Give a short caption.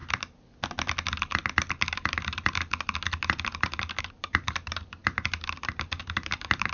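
Continuous fast typing on a mechanical keyboard with lubed Gazzew Boba U4T tactile switches, KAT-profile blank keycaps and lubed Cherry plate-mount stabilizers in an NK65 Entry Edition case, giving deep "thonky" keystrokes.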